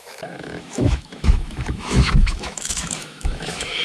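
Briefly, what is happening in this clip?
A hooked largemouth bass splashing at the water's surface beside a bass boat as it is fought in and landed.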